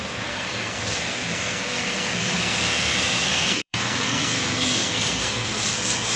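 Steady rushing background noise, broken by a momentary silence about three and a half seconds in.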